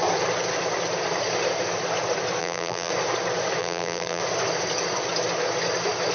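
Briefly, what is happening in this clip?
Steady water hiss of a running aquarium, the sound of its filtration moving water.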